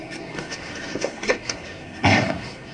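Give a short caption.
Metal watch tin being handled and worked open by hand.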